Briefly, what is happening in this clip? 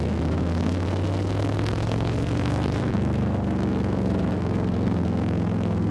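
Harley-Davidson FXBB Street Bob's Milwaukee-Eight 107 V-twin under way through a Jekill&Hyde valve exhaust, its revs rising and falling repeatedly through gear changes and throttle shifts.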